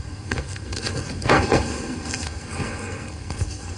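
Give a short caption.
Small handling sounds from work at a watchmaker's bench on a chronograph movement in its holder.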